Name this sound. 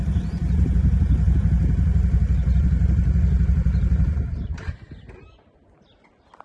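ATV engine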